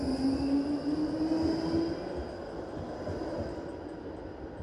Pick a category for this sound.
Sound effects > Vehicles